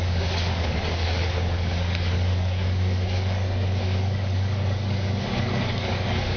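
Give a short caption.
Cabin sound of a 2007 Eldorado National EZ Rider II transit bus with a Cummins B Gas Plus natural-gas engine and Allison automatic transmission.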